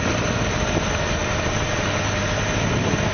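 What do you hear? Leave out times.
Motorcycle engine running while riding slowly.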